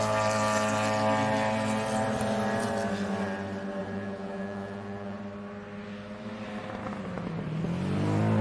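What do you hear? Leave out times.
Race car engine sound at high revs. The pitch climbs.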